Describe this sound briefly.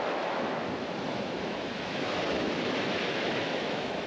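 Surf breaking on a shingle beach.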